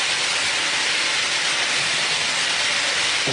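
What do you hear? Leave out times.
Sambar pouring from a steel tank's tap into an insulated container, under a steady hiss of kitchen equipment.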